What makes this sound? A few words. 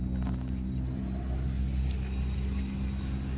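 car engine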